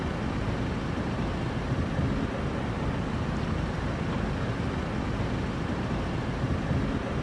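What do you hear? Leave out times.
Steady street traffic noise: an even rumble of road vehicles with no single car passing or horn standing out.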